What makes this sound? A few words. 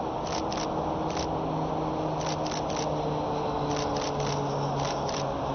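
camera shutter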